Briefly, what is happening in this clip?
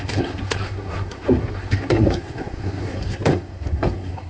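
Irregular clicks and knocks of movement on cardboard, over a steady low hum.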